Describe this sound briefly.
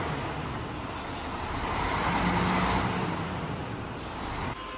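Steady heavy-machinery noise in a large workshop hall, as a drilling rig is craned onto a truck.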